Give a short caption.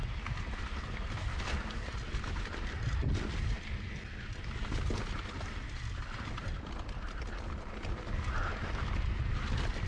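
Mountain bike descending a rough dirt singletrack at speed. A steady low rumble of wind buffets the microphone, with frequent sharp clicks and knocks as the bike rattles over bumps and ruts.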